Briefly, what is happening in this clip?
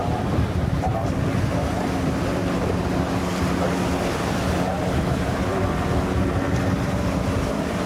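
Racing powerboat engines and a low-flying helicopter tracking them, heard as a steady drone with several held tones, under heavy wind noise on the microphone and the wash of the sea.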